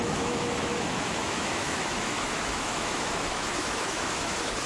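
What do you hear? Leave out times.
Surf breaking and washing up a sandy beach, with wind on the microphone.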